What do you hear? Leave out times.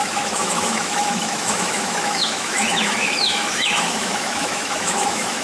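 Water trickling and splashing from a thin plastic tube onto sand and toy vehicles, over the steady hum of a small water pump.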